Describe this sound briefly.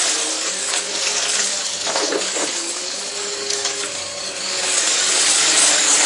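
Vacmaster bagless upright vacuum cleaner running over carpet and sucking up scattered confetti and glitter: a steady motor hum under rushing airflow that swells and fades as it is pushed back and forth.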